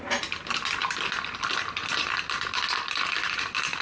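Metal straw stirring ice cubes in a cup of drink: rapid, irregular clinking and rattling.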